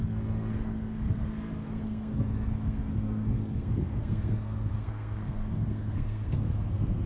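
Wind buffeting the microphone as a low, uneven rumble, with a steady low hum underneath that fades out near the end.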